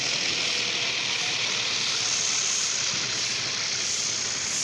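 Steady noise of vehicle engines and road traffic, even in level throughout.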